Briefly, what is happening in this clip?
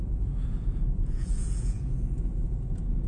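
Steady low rumble of a car's engine and tyres on the road, heard from inside the moving car's cabin, with three brief swells of hiss.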